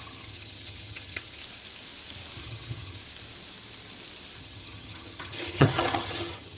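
Potato and cheese patties sizzling in a hot, margarine-greased grill pan: a steady frying hiss. A few sharp knocks cut through it, the loudest about five and a half seconds in.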